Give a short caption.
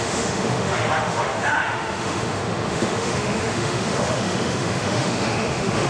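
Radio-controlled off-road race cars running laps on an indoor dirt track: a steady mixed din of small motors and tyres echoing in a large hall, with voices talking over it.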